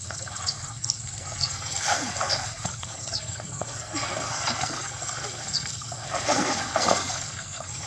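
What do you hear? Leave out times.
Shallow muddy water splashing and sloshing as a woven bamboo scoop basket is swept through it and lifted out, with water trickling and draining back through the weave, in uneven surges.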